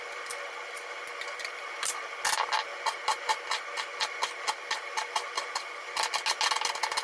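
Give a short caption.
Kitchen knife cutting purple sweet potato and chikuwa on a wooden cutting board: scraping and rubbing early on.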